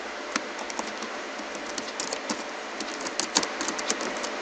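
Typing on a computer keyboard: quick, irregular key clicks starting about half a second in.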